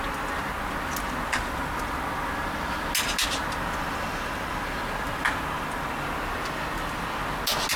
recording from the Sonic Surveys of Tallinn workshop, May 2010